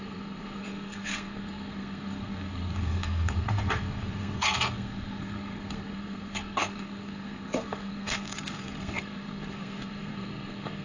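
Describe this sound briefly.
Kitchen handling sounds: short clinks and knocks of a metal spoon and stainless steel trays as bread slices are buttered and laid down.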